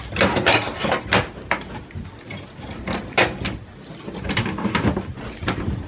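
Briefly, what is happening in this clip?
Plastic power connector and its cables being handled and pushed home on a desktop motherboard: an irregular run of clicks, knocks and rustling.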